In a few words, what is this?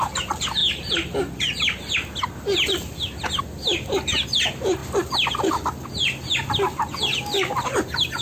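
chicken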